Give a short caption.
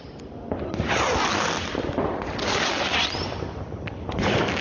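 Aerial fireworks going off in a rapid string.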